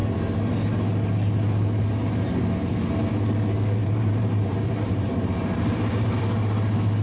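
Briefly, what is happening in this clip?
Steady running noise inside a Shatabdi Express passenger coach travelling at about 150 km/h: wheels on rail with a constant low hum, and a few faint clicks.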